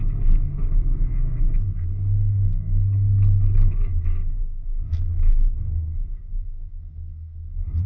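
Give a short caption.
Off-road vehicle engine running under load as it drives through mud, a steady low rumble with scattered knocks and scrapes from the ground.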